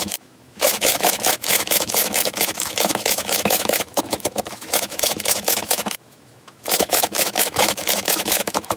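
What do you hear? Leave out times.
Slime being squeezed and pressed by hand, giving rapid wet clicking and crackling.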